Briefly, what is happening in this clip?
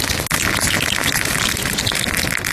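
Scattered sharp clicks and crunches as a knife cuts into and hollows a small red pumpkin.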